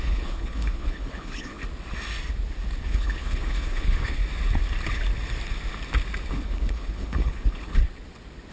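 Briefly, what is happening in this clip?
Low wind rumble on a kayak-mounted action camera's microphone.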